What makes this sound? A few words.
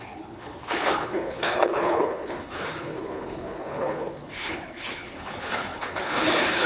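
scraping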